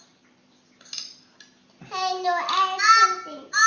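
A young child's high-pitched wordless vocalising: about halfway through, a run of loud squealing sounds with wavering pitch begins and carries on to the end.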